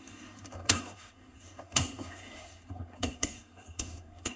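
Scissors snipping through the edge of a thin sheet of warqa pastry: a series of short, sharp snips about once a second, coming closer together near the end.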